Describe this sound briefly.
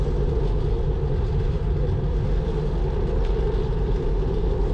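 Steady low rumble of a moving bicycle ride: wind and road noise, unbroken throughout.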